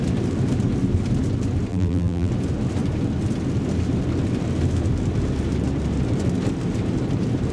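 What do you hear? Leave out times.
Cabin sound of a BMW M340i Touring's 3.0-litre inline-six driving at moderate city speed on a wet road: a steady low engine drone under a hiss of tyres on wet tarmac. The low note shifts a couple of times as the car gathers speed.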